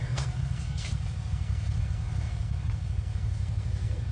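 Side-by-side UTV engine idling: a steady low rumble, with a few faint clicks over it.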